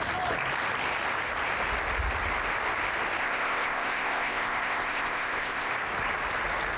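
Audience applauding: dense, steady clapping that swells up just after the start and holds.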